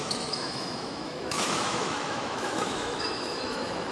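Badminton rackets smacking a shuttlecock in a rally in an echoing sports hall, sharp hits every second or so, with brief high squeaks from shoes on the court floor.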